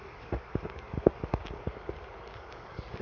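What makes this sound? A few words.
clicks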